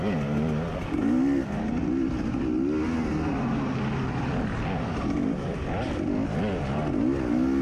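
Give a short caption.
Racing engine running hard.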